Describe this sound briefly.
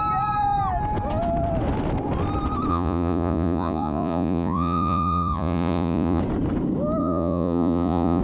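B&M Dive Coaster train dropping and running through its course, with a loud, steady rush of wind on the microphone and the train's rumble on the track.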